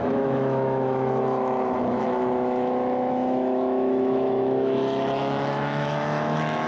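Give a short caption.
Ford Cosworth DFL V8 of a Tiga GC289 Group C2 race car at speed.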